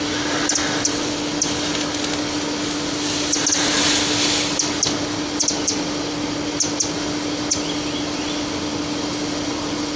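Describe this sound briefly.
Steady low hum and hiss.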